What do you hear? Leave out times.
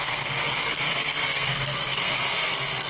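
Turbocharged snowmobile engine winding down as the sled slows after a high-speed run, its note falling gently in pitch and fading, under a steady rush of wind on the microphone.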